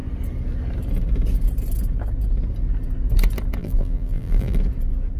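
Ford Ranger pickup's engine running at low speed on a dirt track, a steady low rumble, with scattered clicks and rattles about one and a half and three seconds in.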